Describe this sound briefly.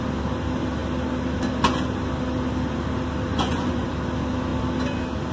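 Metal tongs clicking against chicken pieces and the aluminium pot as the chicken is laid on the rice: four short sharp taps.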